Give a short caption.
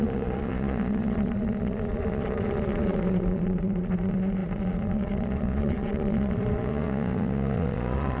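2004 Yamaha R1's inline-four engine at race pace, heard from an onboard camera.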